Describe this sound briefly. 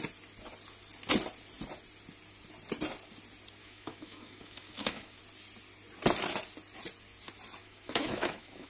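A cardboard shipping box being opened: packing tape is slit and torn along the seam, the flaps are pulled open and the plastic wrapping inside rustles.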